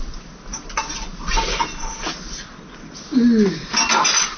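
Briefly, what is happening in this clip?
Steel plates and utensils clinking and scraping lightly and irregularly as two people eat.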